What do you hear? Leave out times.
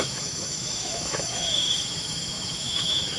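Spotted doves cooing.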